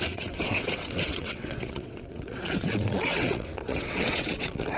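Rummaging and handling: irregular crinkling, scraping and small clicks of things being picked through and taken out.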